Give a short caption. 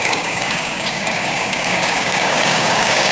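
Theatre audience applauding.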